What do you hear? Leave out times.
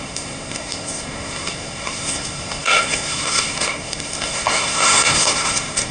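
A square of stiff drawing-block paper being folded and creased by hand on a tabletop.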